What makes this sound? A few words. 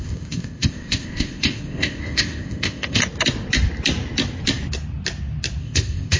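clicks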